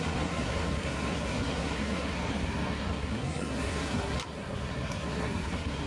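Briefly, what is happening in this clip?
Caterpillar D5R bulldozer's diesel engine running steadily under load while the dozer pushes soil with its blade.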